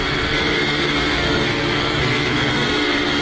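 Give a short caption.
A drone's electric motors and propellers whining steadily in flight, heard through its own camera, with the pitch shifting a little now and then as it manoeuvres.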